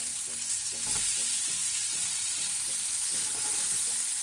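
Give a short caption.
Marinated chicken wings sizzling on a dosa tawa over a low flame, frying in their own fat with no oil added: a steady hiss.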